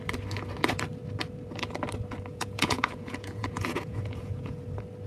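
Punch needle threaded with yarn being pushed repeatedly through tightly woven fabric, giving a faint run of short, irregular clicks and light fabric rustle.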